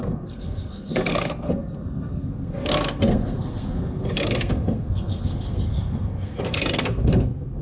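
Kobalt pass-through socket ratchet clicking in five short bursts, about one every second and a half, as it tightens a Greenlee 1.5-inch conduit knockout punch that is starting to pierce the steel panel wall. A low rumble runs underneath.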